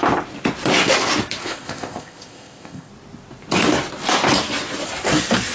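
Cardboard box being opened by hand: sharp knocks and scrapes of the cardboard, a short quiet spell about one and a half seconds in, then a run of scraping and rustling as the flaps are pulled open near the end.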